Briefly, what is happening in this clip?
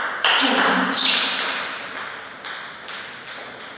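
Table tennis rallies: the ball clicks sharply off the paddles and the table in quick series, in several bursts with short pauses between points.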